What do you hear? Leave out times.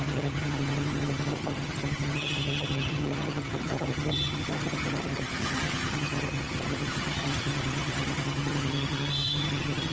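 Motorcycle engine running steadily under the rider while riding through city traffic, with a few short high-pitched toots heard over it.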